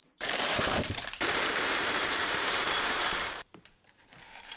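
A plastic protein shaker bottle holding milk and protein powder is shaken hard and loudly for about three seconds, then stops suddenly. Near the end comes a faint pouring of the shake onto cereal in a bowl.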